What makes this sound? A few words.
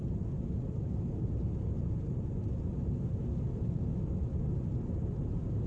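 car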